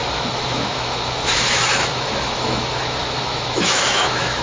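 Two short, forceful breaths blown out hard, about two seconds apart, each with a hissing sound, from a man exerting himself through repeated starfish crunches. A steady low hum runs underneath.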